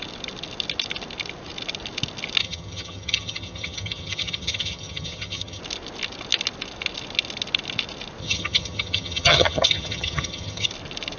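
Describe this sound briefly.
Underwater water noise through the camera housing.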